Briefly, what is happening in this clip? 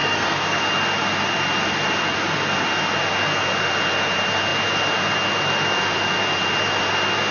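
Henry vacuum cleaner motor running steadily with its hose off, pulling air through the open inlet. It makes a steady rush of air with a thin high whine.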